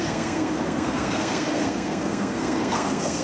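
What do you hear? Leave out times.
Norfolk Southern freight train 25R passing, led by GE diesel locomotives.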